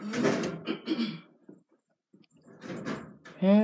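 A person's voice, soft and breathy for the first second or so, then a pause of about a second, with clearer speech starting near the end.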